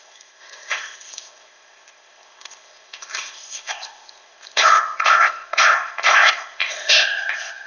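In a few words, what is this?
spoon on pot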